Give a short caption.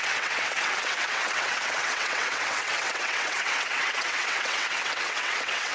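Audience applauding.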